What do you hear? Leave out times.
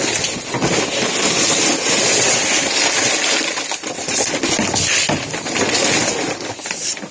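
Paper and woven plastic feed sacks rustling and crinkling as they are handled, with scattered knocks and clatters.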